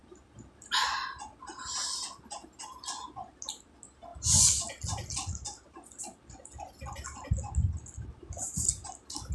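A person slurping and chewing instant noodles: several short, wet slurps, the loudest about four and a half seconds in, with chewing between them.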